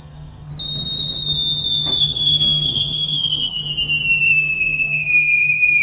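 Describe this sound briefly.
Theremin holding a high, steady tone.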